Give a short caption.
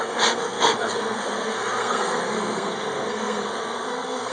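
Honeybees buzzing around an open hive with exposed comb, a steady hum.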